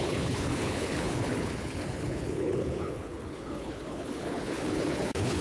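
Small sea waves washing up and running back over a sandy beach, with wind buffeting the microphone.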